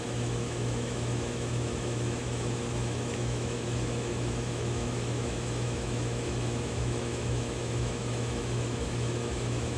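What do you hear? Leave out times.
Steady hum of running machinery, a low drone with a few fixed tones over a constant hiss.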